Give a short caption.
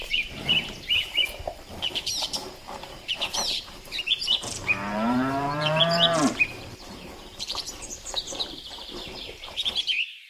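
Birds chirping and singing in a farmyard ambience.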